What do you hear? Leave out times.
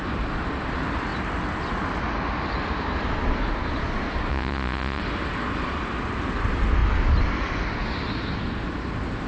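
Four-engined Airbus A340-300 taxiing, its CFM56 jet engines running at low thrust.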